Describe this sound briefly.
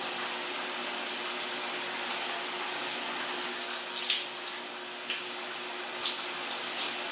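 Shower running steadily, water spraying and splattering, with many sharp splats and a low steady hum underneath.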